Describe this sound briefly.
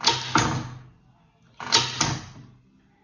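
Hand-held staple gun firing staples into the wooden undercut of a snooker table cushion.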